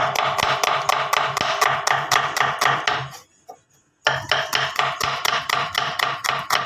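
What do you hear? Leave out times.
Kitchen knife slicing a red onion on a wooden chopping board.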